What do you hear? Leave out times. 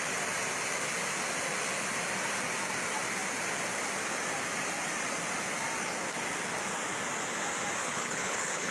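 Steady rushing of muddy floodwater pouring down a street after a thunderstorm downpour.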